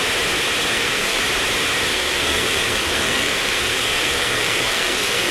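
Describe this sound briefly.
Racing go-kart engine and wind overloading the kart-mounted camera's microphone, a loud, steady, distorted roar that does not change in pitch.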